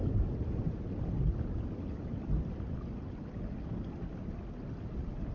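A low rumble of thunder fading away over steady, even rain.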